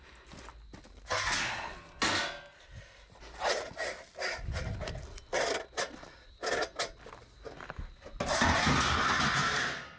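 Scrap metal being handled: a length of sheet-metal channel picked up off gravel and loaded into a car boot of metal shopping trolleys and strips, with knocks, rattles and crunching steps, and a long loud metal-on-metal scrape near the end as it slides in.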